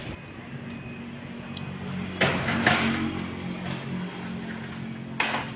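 Steady low machine hum with a few sharp knocks or clatters, the loudest about two and a half seconds in.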